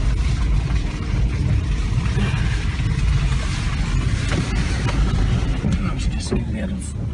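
Toyota Prado driving slowly along a muddy dirt track, heard from inside the cabin: a steady low rumble of engine and tyres, with a few sharp knocks and rattles from bumps in the second half.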